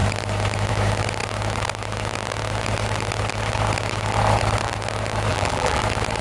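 Light aircraft's piston engine running at taxi power, heard inside the cabin as a steady low drone, with constant crackling clicks over it. The engine note drops slightly near the end.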